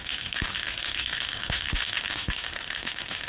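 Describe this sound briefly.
Fenugreek and mustard seeds frying in hot mustard oil in a kadai, crackling with many sharp pops over a steady sizzle: the seeds spluttering as the tadka tempers.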